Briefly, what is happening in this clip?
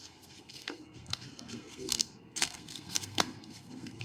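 Panini trading cards and their plastic wrapping being handled: faint rustling broken by scattered light clicks and snaps.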